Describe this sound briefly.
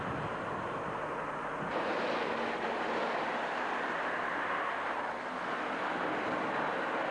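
Road traffic passing on a wet road: a continuous hiss of tyres and engines.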